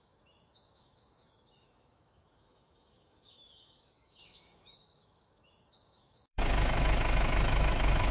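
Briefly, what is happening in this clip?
Small birds chirping in repeated short phrases.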